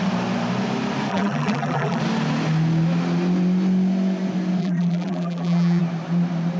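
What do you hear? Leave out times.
Supercar engines running and revving in slow street traffic, the pitch rising and falling with the throttle.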